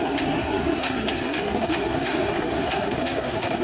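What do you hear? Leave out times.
Truck engine idling steadily.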